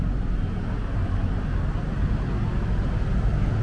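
Steady city street traffic noise: a continuous low rumble of passing vehicles, with no distinct single event.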